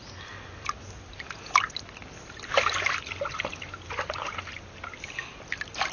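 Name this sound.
water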